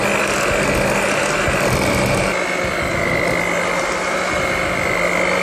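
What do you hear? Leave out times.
Electric hand mixer beating flour into cake batter in a glass bowl.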